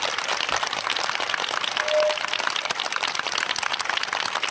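Crowd applauding, many hands clapping steadily, with a short single tone about two seconds in.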